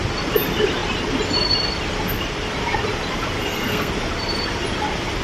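Steady factory machinery noise: an even hum and hiss with a few faint, brief high squeaks and small ticks.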